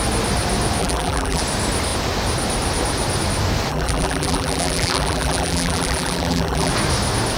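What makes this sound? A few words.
ambient noise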